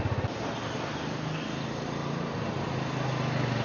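Motor scooter engine running just after being started, a steady pulsing hum whose pitch lifts slightly after about half a second and again near the middle.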